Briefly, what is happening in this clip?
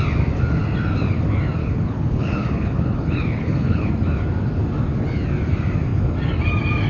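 Crows cawing again and again, many short calls overlapping, over a steady low rumble of city noise.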